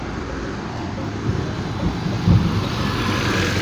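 Road and traffic noise heard while moving along a road: a steady rush that swells louder near the end, with a few low rumbles about two and a half seconds in.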